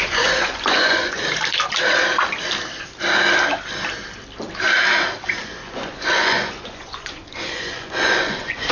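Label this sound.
breathing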